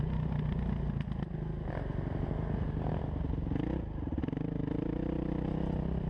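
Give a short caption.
Dirt bike engine running continuously as the bike rides a rough forest trail.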